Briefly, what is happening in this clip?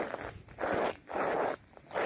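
Footsteps crunching on icy snow at a steady walking pace, about six steps.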